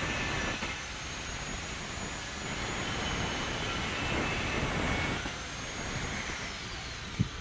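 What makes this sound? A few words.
angle grinder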